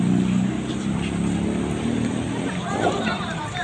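People's voices talking, over a low steady motor hum that fades after about two and a half seconds.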